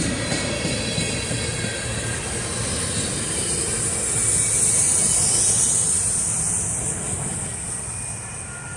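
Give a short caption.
Freight train rolling past: a loud, steady low rumble of locomotives and cars that slowly fades, with faint thin squeals of wheels on the rails.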